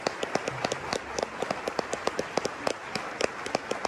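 Concert audience applauding, with one pair of hands clapping close by, about four to five loud claps a second over the crowd's applause.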